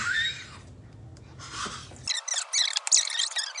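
A spatula scraping chocolate cake batter out of a glass mixing bowl, a run of short scrapes and clicks in the second half.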